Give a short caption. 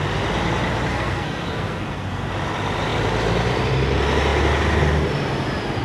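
Diesel semi truck with a long-hood tractor and refrigerated trailer driving slowly past, engine running with tyre and road noise.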